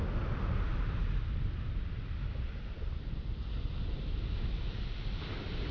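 Steady wind rumble on the microphone, with surf washing on a shingle beach behind it.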